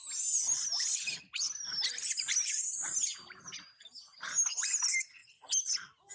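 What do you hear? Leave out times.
Long-tailed macaque screaming.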